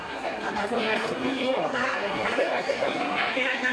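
Chatter: several girls' and women's voices talking over one another, with no single clear speaker.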